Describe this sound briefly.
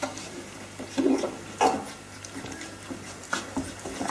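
19-day-old Australian Kelpie puppies wrestling.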